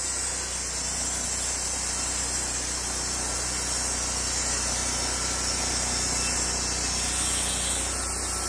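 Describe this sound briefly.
Wood-Mizer hydraulic portable band sawmill.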